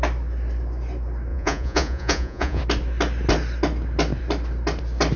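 Rapid sharp taps, about three to four a second from about one and a half seconds in, over a steady low hum. They fit fingertips tapping a phone's touchscreen.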